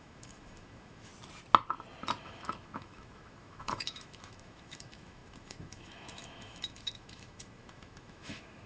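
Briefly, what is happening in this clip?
Scattered light metallic clicks and taps as a brass lock cylinder is taken apart by hand with a thin steel tool.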